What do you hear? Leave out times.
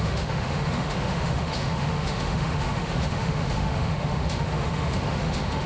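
Diesel train running along the line, heard from on board: a steady low engine and running drone, with short, light, high-pitched clicks now and then.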